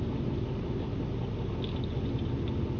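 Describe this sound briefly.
Fishing boat's engine idling with a steady low rumble and hum.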